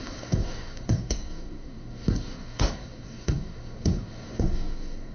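Keystrokes on a computer keyboard: about ten separate, fairly faint key taps at an uneven pace.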